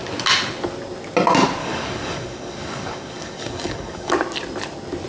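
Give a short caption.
Silicone spatula scraping and knocking inside the plastic bowl of a Kenwood mini chopper.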